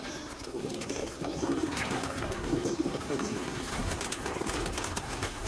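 Domestic pigeons cooing in a loft, with a run of sharp clicks and rustles through the middle.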